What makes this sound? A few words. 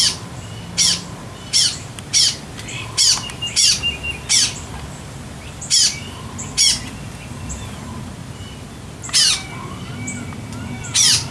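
bird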